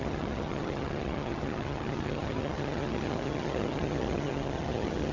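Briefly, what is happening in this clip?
Atlantic Ocean surf breaking and washing up the beach in a steady rush that swells and eases gently.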